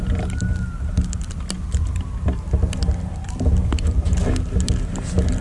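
Low, uneven rumble of wind on the microphone, with scattered sharp clicks and ticks. A faint siren wails slowly up and down behind it.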